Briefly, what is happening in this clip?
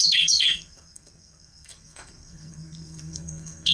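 Bar-winged prinia (ciblek) singing.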